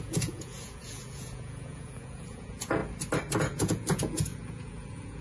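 Cylindrical stone roller knocking down on a flat grinding stone as it crushes a grated-coconut spice mixture by hand. There are three knocks near the start, then a quick run of about ten knocks about two and a half seconds in.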